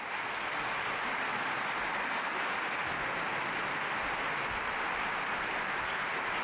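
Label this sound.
applause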